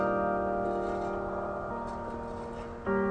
At Finch Park, near the tennis courts, the noon chimes are heard from about a block and a half away. A west wind continues to keep the air temperature relatively low on this early spring Sunday. The township's handyman, with a shovel, tidies up the edges of a sidewalk across the street. Stereo mic (Audio-Technica, AT-822), recorded via Sony MD (MZ-NF810, pre-amp) and Tascam DR-60DmkII.